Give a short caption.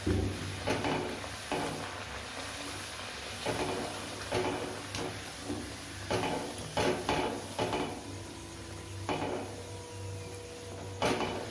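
A luchi deep-frying in hot oil in a metal kadai, sizzling steadily. A wire spiral skimmer knocks and scrapes against the pan a dozen or so times at uneven intervals as it presses the bread into the oil.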